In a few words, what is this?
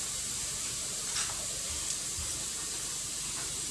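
frying garlic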